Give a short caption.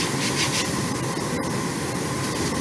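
Fingertips rubbing a white paste onto paper and chipboard.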